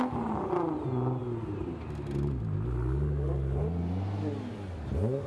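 Nissan GT-R twin-turbo V6 engines revving and pulling away, the pitch climbing and dropping several times.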